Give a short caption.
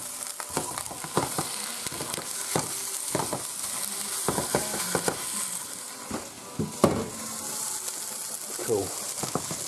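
Lamb shanks sizzling steadily in a frying pan as they brown.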